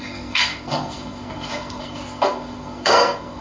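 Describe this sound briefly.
Eggs being knocked against the rim of a mixing bowl and cracked open: several sharp knocks and clicks.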